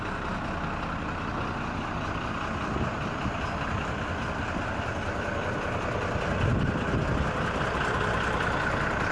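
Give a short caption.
Iveco Eurocargo 135E23 truck's diesel engine idling steadily.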